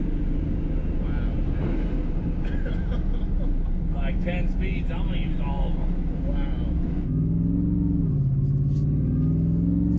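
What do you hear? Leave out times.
Whipple-supercharged Ford F-150 engine heard from inside the cab, running and revving under hard acceleration.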